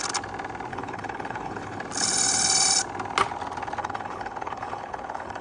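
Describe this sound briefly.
Key-cutting machine's cutting wheel grinding a notch wider in the bit of a skeleton key, in three bursts.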